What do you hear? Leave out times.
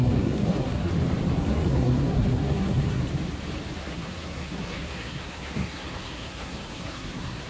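Heavy rain pouring steadily during a thunderstorm, with thunder rumbling.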